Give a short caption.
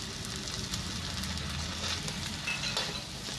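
Pancit bam-i noodles sizzling in a hot wok as they are tossed and stirred, with a few sharp clicks of the spatula against the wok.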